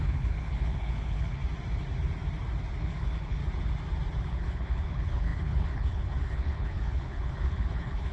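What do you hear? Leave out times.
Norfolk Southern diesel locomotive engine running close by, a deep steady rumble.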